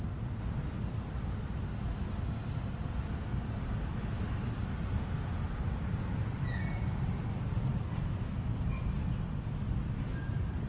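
Freight train of covered hopper cars rolling past below, a steady low rumble of wheels on rail. A few faint, brief high squeaks come in the second half.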